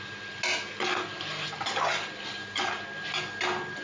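Steel ladle stirring chopped tomatoes in a metal kadai, knocking and scraping against the pan in an irregular string of clinks about every half second.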